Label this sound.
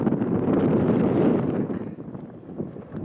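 wind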